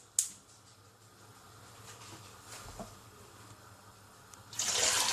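Gas stove igniter clicking once near the start as the burner is lit, then a faint steady hiss. About five seconds in, a loud rushing noise lasting under a second.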